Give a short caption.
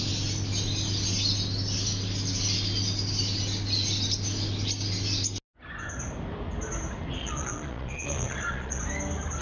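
Lovebirds chattering and squawking in a dense, shrill chorus over a steady low hum.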